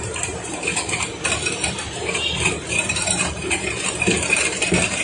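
Wire whisk stirring thick cake batter in a glass bowl: faint, rhythmic scraping and light ticking of the wires against the glass, with two sharper taps near the end.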